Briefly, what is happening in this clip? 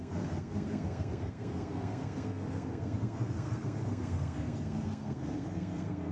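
A pack of IMCA Modified dirt-track race cars running at speed, their V8 engines sounding together, with the engine notes wavering up and down as the cars pass and go through the turn.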